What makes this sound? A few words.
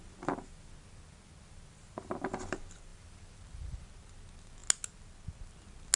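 scissors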